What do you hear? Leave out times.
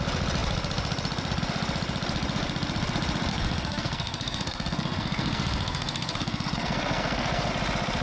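A 1971 Sears Suburban 12 garden tractor's engine running steadily under load as it pulls a cultivator through garden soil.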